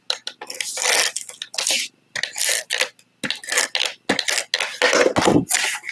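Tape runner drawn across the back of a cardstock panel in a quick series of short scraping strokes, with paper rustling as the panel is handled and laid onto the card.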